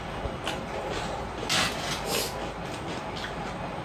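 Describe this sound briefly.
Eating sounds of people eating rice and curry by hand from metal plates: small clicks and taps of fingers and food against the plates.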